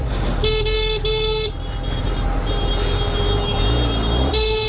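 Vehicle horn honking in heavy traffic: two short blasts, a longer held blast in the middle, then two more short blasts near the end, over the steady low rumble of engines.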